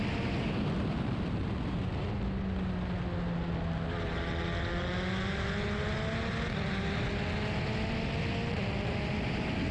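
Race car engine running at speed on track, heard from outside the car with a heavy rush of wind and road noise; the engine note climbs slowly through the second half as the revs build.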